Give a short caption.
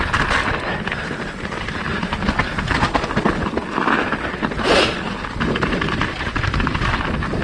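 Mountain bike riding down a dirt forest trail, heard from an action camera on the bike or rider: wind rushing over the microphone and tyres rolling on dirt make a steady rumbling noise, with the bike rattling and knocking sharply over bumps.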